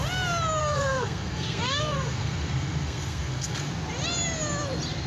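Kitten meowing three times: a long call about a second long that rises and then slides down in pitch, a short one about two seconds in, and a fainter one near the end.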